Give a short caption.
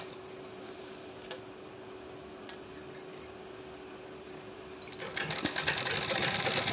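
Sewing machine stitching a folded seam along a suit's neckline, in two runs.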